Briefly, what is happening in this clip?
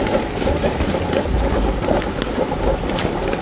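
1/10-scale RC rock crawler, an Austar SCX10 II clone, driving over rough stone pavers: a continuous low rumble from its drivetrain and tyres, with scattered small clicks and knocks as the wheels climb over the stones.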